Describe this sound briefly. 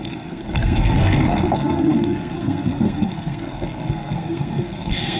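Scuba regulator breathing underwater.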